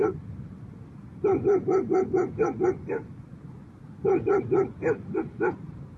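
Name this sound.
dog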